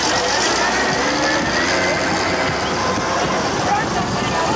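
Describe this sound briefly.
Strong wind blowing across the microphone, a steady loud rush.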